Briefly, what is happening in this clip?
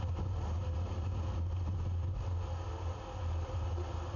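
Plow truck driving, heard from inside the cab: a steady, loud low rumble of engine and road, with engine tones wavering up and down as the truck changes speed.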